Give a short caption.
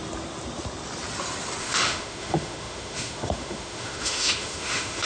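Paper sticky notes being peeled off and handled on a poster board.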